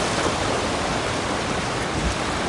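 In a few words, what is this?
surf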